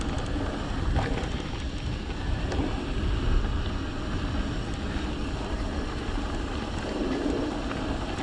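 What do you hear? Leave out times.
Mountain bike rolling along a dry dirt singletrack: steady tyre noise on the dirt, with scattered small clicks and rattles from the bike and wind rumbling on the microphone.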